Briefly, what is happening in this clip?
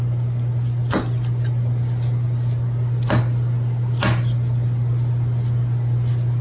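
Kitchen knife chopping white button mushrooms on a wooden cutting board: about eight sharp knocks of the blade striking the board at irregular gaps, over a steady low hum.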